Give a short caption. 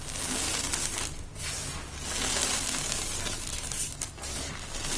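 Hands crushing and crumbling lumps of dry, dusty blue reformed powder mix, giving continuous soft crunching and crackling in squeeze after squeeze with brief pauses.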